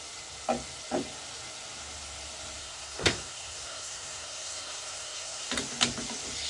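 Chicken pieces frying in oil in a metal pot, a steady sizzle, with a few short knocks of a wooden spatula against the pot. The loudest knock comes about three seconds in, and there are a few more near the end.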